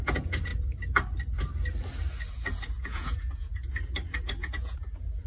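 Water pump pulley on a 2011 Jeep Grand Cherokee's 5.7-litre Hemi being rocked by hand, giving a run of irregular clicks and knocks that stop near the end. The clicking is the sign of the pump's worn bearing: the pulley has a lot of play.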